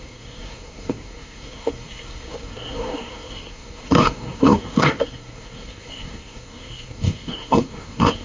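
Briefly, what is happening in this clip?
Scissors snipping through four-way stretch knit fabric.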